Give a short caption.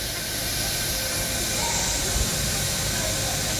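Bombardier Innovia APM 100 people mover running on rubber tyres along a concrete guideway, approaching.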